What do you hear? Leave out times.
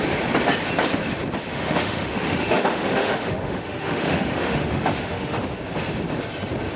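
ER9T electric multiple unit running at speed: a steady rumble of wheels on the rails with clickety-clack over the rail joints.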